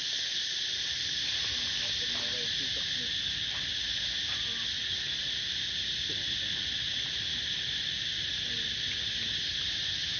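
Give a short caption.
Steady chorus of insects calling, a continuous high-pitched buzzing drone.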